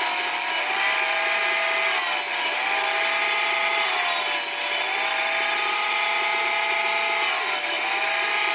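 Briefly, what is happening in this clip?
Thor valve grinder's electric motor and grinding wheel starting up with a rising whine.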